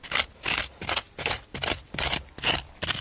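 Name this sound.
digging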